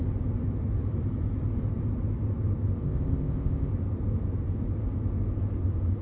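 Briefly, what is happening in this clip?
Car driving, heard from inside the cabin.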